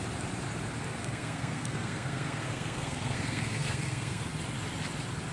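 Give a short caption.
Steady outdoor background noise: a low hum under a soft hiss, slowly getting quieter.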